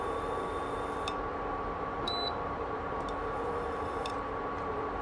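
Induction cooktop running under a wok of melting butter: a steady hiss with a thin, even whine, and a faint click about once a second.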